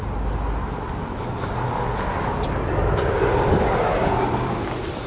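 Outdoor street noise: a steady low rumble of traffic, with a vehicle passing that swells and fades in the middle.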